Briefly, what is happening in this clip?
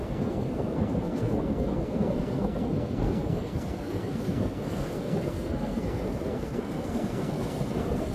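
Wind buffeting the microphone in a steady low rumble, mixed with the wash of waves breaking against the jetty's rocks.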